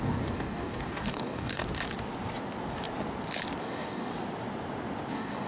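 Flexible black plastic solar collector tubes being pushed and flexed by hand around a PVC header: scattered crackles and clicks, with a few sharper ones about one and a half seconds in and again about three and a half seconds in, over a steady background hiss.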